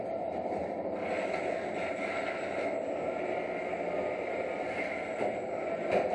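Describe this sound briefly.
Antweight combat robots fighting: a steady whir from a spinning weapon and whining drive motors, with frequent sharp knocks and scrapes as the robots hit each other and the arena walls.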